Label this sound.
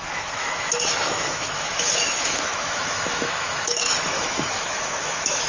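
frying pan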